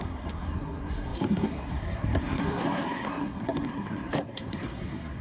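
A flathead screwdriver working a stuck plastic push-clip fastener out from under a car bumper: scattered small clicks and scrapes, with one sharp click a bit over four seconds in, over a steady low outdoor rumble.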